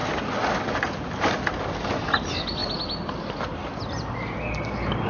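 Side cutters snipping chicken-wire mesh, a scattered series of sharp clicks as the wire is cut. A bird chirps a quick run of high notes about halfway through, with a couple more short calls after it.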